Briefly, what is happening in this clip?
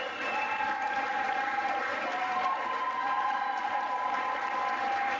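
Audience applauding, with voices heard over the clapping.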